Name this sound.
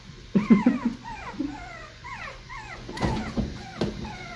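puppy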